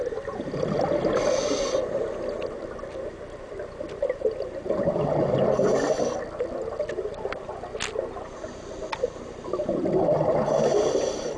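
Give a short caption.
Scuba diver breathing through a regulator underwater.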